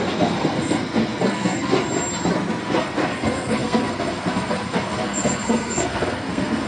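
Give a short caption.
A large bus's engine running at close range as the bus rolls slowly past, a steady low rumble.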